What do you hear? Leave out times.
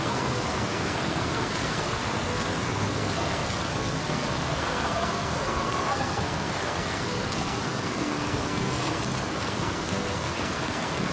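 Steady, even rush of falling water, like a waterfall or heavy rain, with no breaks or changes.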